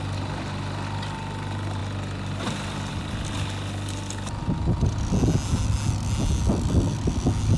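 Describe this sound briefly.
Boat engine running steadily with a low hum.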